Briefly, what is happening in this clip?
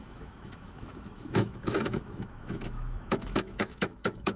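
A hand tool working on the metal of a junked car door: rustling and scattered knocks and clanks.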